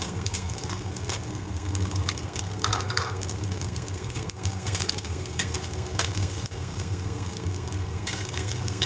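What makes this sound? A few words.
spatula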